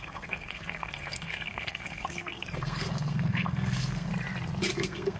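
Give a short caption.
Thin fish curry boiling in a metal pot: a steady bubbling with many small pops and clicks.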